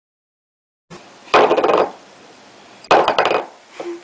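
A ceramic pet food bowl clattering against a wooden floor as a cat eats from it: two short bursts of rapid clinks, the first about one and a half seconds in and the second about a second and a half later.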